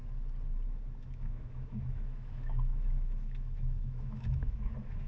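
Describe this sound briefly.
Engine of a Balinese outrigger fishing boat running steadily, a low hum, with water rushing along the hull.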